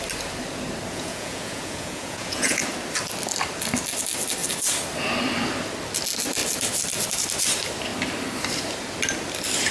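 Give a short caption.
A long fingernail scratching and scraping at a dandruff-covered scalp and hair, loosening the flakes, in short bursts of rapid crisp scratches with quieter pauses between.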